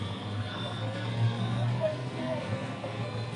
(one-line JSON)
{"title": "Cra., Itagüi, Antioquia, Colombia - Bus integrado Calatrava", "date": "2021-11-09 06:30:00", "description": "Bus integrado metro Calatrava\nSonido tónico: Música, avisos publicitarios, conversaciones, motor\nSeñal sonora: Motos\nTatiana Flórez Ríos - Tatiana Martínez Ospino - Vanessa Zapata Zapata", "latitude": "6.18", "longitude": "-75.59", "altitude": "1536", "timezone": "America/Bogota"}